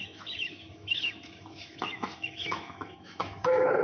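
Small birds chirping, with a few sharp clops of a horse's hooves on brick paving. Near the end comes a loud dog bark.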